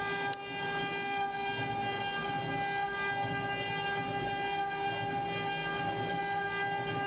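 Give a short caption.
Twitte CNC-1325 milling router at work.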